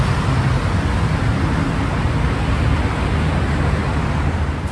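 Steady rumble and hiss of road traffic, easing off slightly near the end.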